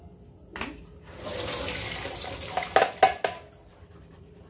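Boiling water from a pan of jerked beef (charque) poured through a plastic colander into a stainless steel sink, splashing for about a second and a half as the meat is drained after boiling out its salt. This is followed by three sharp knocks of the pan against the colander.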